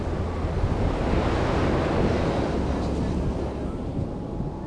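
Ocean surf washing onto a sandy beach, with wind buffeting the microphone; the wash swells about a second in and eases off toward the end.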